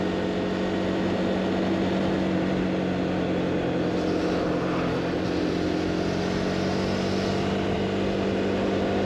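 Motorcycle engine running at a steady cruising speed, with wind rushing past the rider's microphone; the engine note dips near the end as the bike eases off.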